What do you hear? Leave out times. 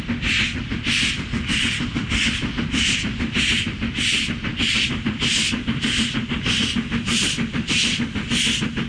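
Preserved British steam locomotive working a goods train.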